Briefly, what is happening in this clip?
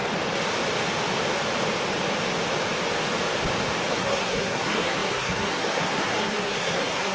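Muddy floodwater rushing through a desert wash, a steady, even rushing noise.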